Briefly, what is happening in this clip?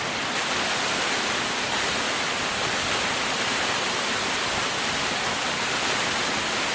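A small waterfall spilling over a mossy rock face, its water rushing with a steady, even hiss.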